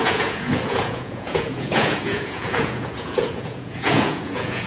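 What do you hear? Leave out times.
A cleaver chopping fish on a block.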